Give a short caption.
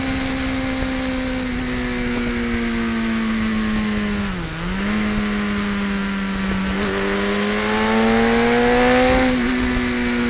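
Sport motorcycle engine running hard, heard from the bike's own onboard camera over steady wind rush.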